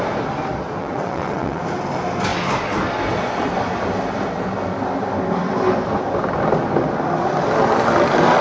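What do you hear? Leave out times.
Model Pendolino train running fast round the layout's oval.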